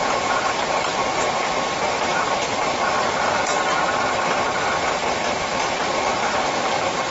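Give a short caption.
Light, irregular taps of a yellow-browed woodpecker pecking at tree bark, heard over a steady background drone.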